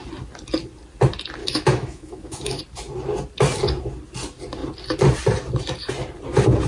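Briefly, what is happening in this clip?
A person chewing cornstarch close to the microphone.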